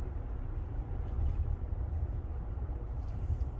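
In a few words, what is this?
car interior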